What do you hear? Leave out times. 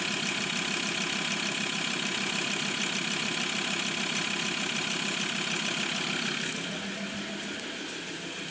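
Mazda BT-50's 3.2-litre five-cylinder turbo diesel idling steadily with the bonnet open.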